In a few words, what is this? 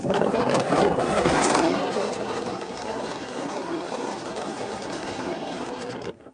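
wind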